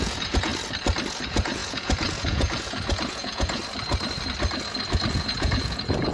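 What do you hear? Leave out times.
Champion 6 hp stationary oil engine running a belt-driven water pump.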